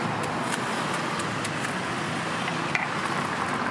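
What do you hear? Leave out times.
Steady road traffic noise, with many small clicks and taps scattered over it.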